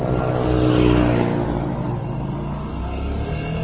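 Skygo Boss 150 motorcycle engine pulling away from a stop and accelerating. Its pitch rises again near the end.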